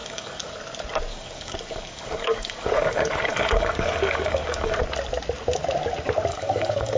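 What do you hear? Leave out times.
Underwater ambience during a freedive: scattered sharp clicks and crackles over a faint steady hum.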